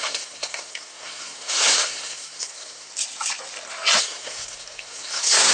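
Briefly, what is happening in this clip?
Fresh fan-palm fronds being handled by hand.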